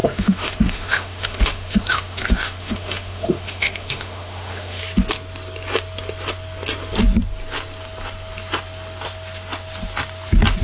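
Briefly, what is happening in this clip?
Close-up crunching and chewing of frozen matcha shaved ice, with a metal spoon scraping and digging through the ice in a plastic tub; many sharp crunches follow one another throughout. A steady hum runs underneath.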